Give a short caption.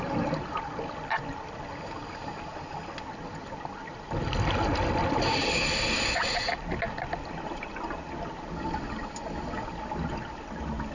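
Scuba diver breathing through a regulator underwater.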